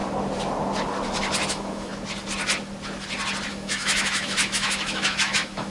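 Paintbrush scratching paint onto a stretched canvas in quick, short strokes, coming in two runs, faint, over a steady low hum.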